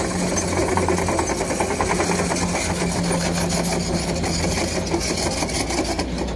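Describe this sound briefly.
Engine of the construction machine lifting the concrete bucket, running and shifting in pitch as it works.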